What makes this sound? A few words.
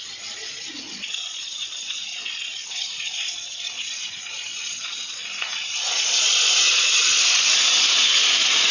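water pouring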